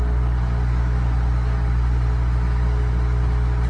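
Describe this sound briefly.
General Electric front-loading washing machine's drum motor humming steadily as it tumbles a small load of towels.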